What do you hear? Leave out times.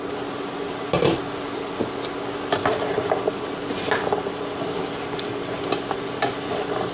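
Glass pan lid and a stirring utensil clattering and scraping against a pan as rice cakes and bok choy are stirred, in scattered clusters of sharp knocks, over a steady hum.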